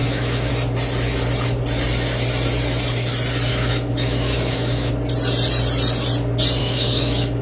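Aerosol butter cooking spray hissing as a cupcake pan is coated, in long bursts with a brief break every one to two seconds.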